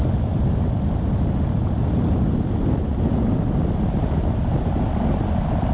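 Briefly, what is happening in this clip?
Yamaha Raider's V-twin engine running steadily at an easy cruising pace, with road and wind noise.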